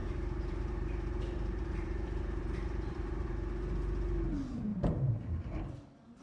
Cragside pump house
demonstration pump at Cragside - the first home in the world to have hydroelectric power.